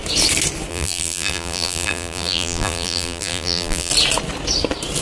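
Crisp air-fried peanut brittle, peanuts bound with baked egg and sugar, crackling and crunching as fingers break and crumble it. It comes as a run of short, irregular crackles and snaps.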